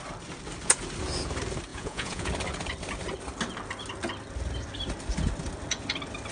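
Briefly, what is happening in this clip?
Wings flapping as birds fly about inside an aviary.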